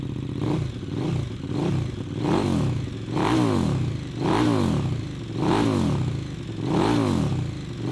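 KTM 1290 Super Duke R's 1301cc V-twin idling and being revved in a series of throttle blips, each rising and falling back, about one a second. The blips grow higher from about three seconds in.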